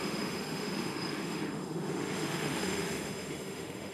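Helicopter engine and rotor noise, a steady whirring with a choppy low beat, as the helicopter flies overhead.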